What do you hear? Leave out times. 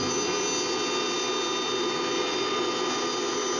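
Blue Elephant 2030 ATC CNC router spindle carving a wooden column on its rotary axis: a steady high whine with the rasp of the cutter in the wood.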